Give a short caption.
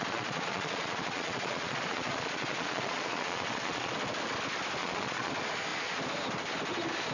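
Racing motorcycle engines on stands revved hard and held at high rpm, a loud continuous rapid-fire rattle of exhaust.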